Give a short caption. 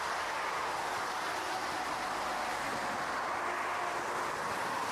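Airbus A380 on final approach: its four jet engines make a steady rushing noise that holds level throughout.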